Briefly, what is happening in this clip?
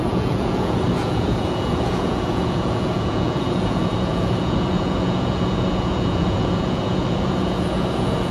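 Johnford DMC-1500H vertical machining center running powered up.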